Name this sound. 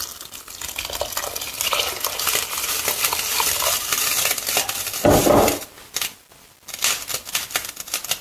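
cooking pot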